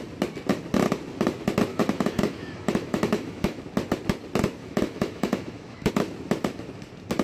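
Fireworks display going off in a dense barrage: sharp bangs and cracks in quick, irregular succession, several a second.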